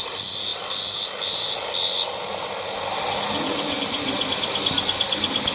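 Insects calling in the vegetation: a loud, steady high-pitched buzz that pulses about twice a second at first, then runs on unbroken, with a quicker, lower trill joining about halfway through. It cuts off suddenly near the end.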